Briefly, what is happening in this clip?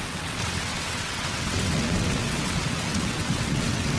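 Steady rain falling.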